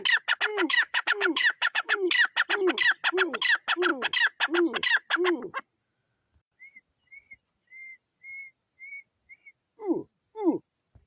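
Grey francolin calling: a loud, rapid run of harsh repeated notes lasting about six seconds. Then only faint short high notes, and two low falling calls near the end.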